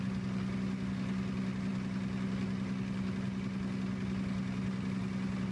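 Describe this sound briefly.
Diesel generator engine running steadily on diesel with propane added, a constant hum with a strong low tone.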